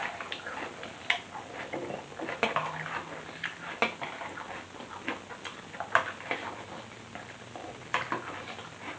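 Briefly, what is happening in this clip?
Eating sounds: a metal spoon clicking and scraping against a small plastic bowl in scattered, irregular taps.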